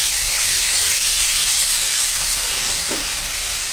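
Thin besan (gram-flour) batter poured from a steel plate into a hot iron kadhai of spiced onion gravy: a steady pouring, splashing hiss that eases slightly towards the end.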